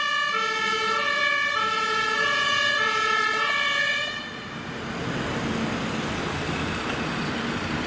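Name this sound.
fire engine siren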